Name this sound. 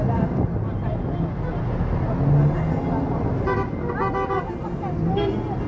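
traffic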